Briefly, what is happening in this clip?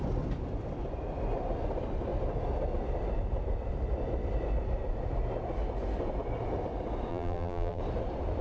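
Freight train's steel hopper wagons rolling past, a continuous rumble and rattle of wheels on rail.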